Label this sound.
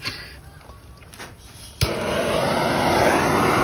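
blowtorch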